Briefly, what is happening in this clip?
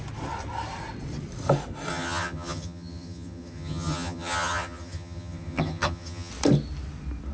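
A kitchen knife slicing through raw beef heart on a wooden cutting board: repeated short rasping strokes, with the blade knocking on the board now and then.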